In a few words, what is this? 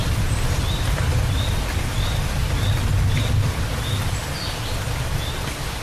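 rain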